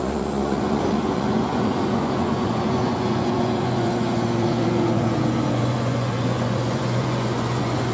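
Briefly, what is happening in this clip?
Heavy diesel trucks, among them a Nissan Diesel dump truck and a Mercedes-Benz tractor unit pulling a loaded trailer, running up an uphill grade one after another, with a steady engine drone and road noise.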